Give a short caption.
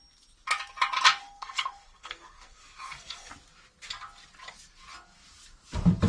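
Clinks, knocks and scrapes of metal motorcycle exhaust parts being handled on a workbench.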